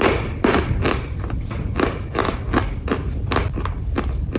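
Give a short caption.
Dry chalk being bitten and chewed close to the mouth.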